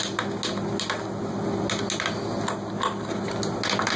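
Plastic clicks from a hand-held 2.4 GHz quadcopter radio controller as its sticks, switches and trim buttons are worked by hand, a quick run of a dozen or so irregular clicks. It is a check of the controls after the case has been reassembled.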